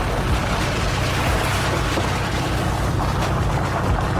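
A 4x4's engine running steadily as it drives along a wet, muddy grass track, mixed with tyre and wind noise on a microphone mounted on the vehicle's side.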